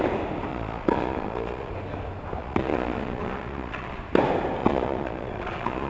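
Tennis rally: a tennis ball struck by rackets and bouncing on the court, a series of sharp pops about a second or a second and a half apart, each trailing into an echo.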